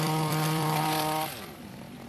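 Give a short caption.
STIHL long-reach hedge trimmer's small petrol engine idling steadily.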